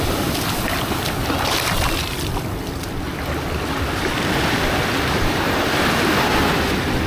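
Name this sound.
waves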